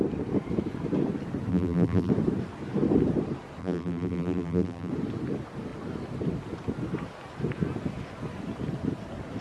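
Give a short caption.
Wind buffeting the hand-held camera's microphone in uneven gusts, a low rumbling that rises and falls throughout.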